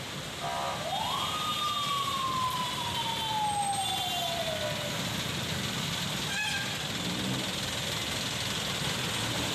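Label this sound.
street traffic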